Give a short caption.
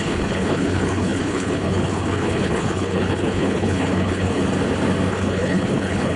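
Kubota combine harvester's diesel engine running, a steady low drone mixed with the machine's mechanical clatter.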